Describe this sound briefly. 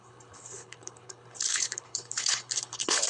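Packaging of 2019-20 Upper Deck Trilogy hockey cards being torn open by hand: two bouts of crinkling and tearing.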